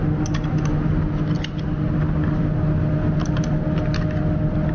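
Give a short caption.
Light clicks of .308 Winchester cartridges being pressed one by one into a rifle's detachable box magazine, over a steady mechanical hum.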